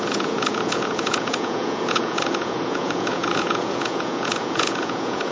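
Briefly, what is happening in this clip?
Steady hum of a car's engine and tyres heard from inside the cabin while driving slowly, with irregular clicks and rattles from the interior or camera mount over road bumps.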